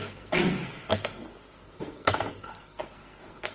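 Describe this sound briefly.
Irregular knocks, scuffs and creaks as a person moves about on a stage and sits down on a chair.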